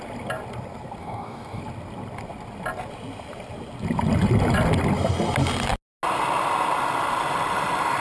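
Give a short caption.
Underwater sound picked up through a dive camera's housing: a steady hum and hiss of boat engines carried through the water.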